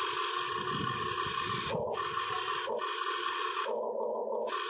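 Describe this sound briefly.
Whine of the small electric motors and gearboxes of a Huina 580 RC excavator, running in steady spells that stop short now and then. Scattered low scraping rumbles come through as it works.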